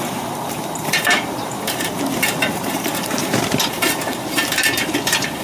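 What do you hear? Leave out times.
Wings of house sparrows and a red-bellied woodpecker fluttering as they land on and leave a metal seed feeder.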